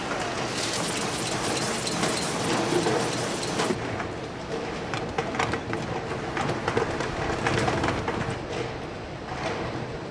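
A PET bottle blow-moulding line running: plastic preforms and bottles clattering along rails and conveyors with a dense, steady rattling and knocking. A loud hiss runs for about three seconds near the start.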